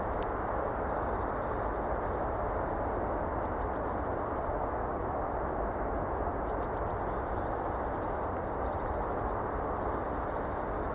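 Steady outdoor background hiss on a frozen river, with faint high chirps and short trills of small birds now and then, around the middle and near the end.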